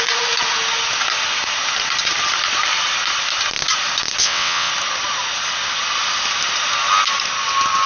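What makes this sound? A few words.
gas torch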